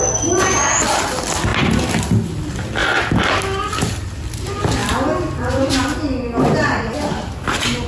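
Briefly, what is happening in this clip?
Sealed lead-acid batteries being set down one after another on a tiled floor: a series of knocks and thuds.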